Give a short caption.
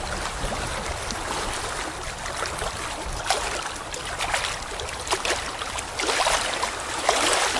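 Shallow river water splashing and sloshing as hands work through a fishing net held in the water.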